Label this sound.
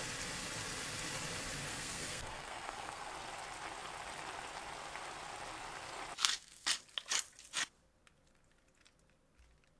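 frying pan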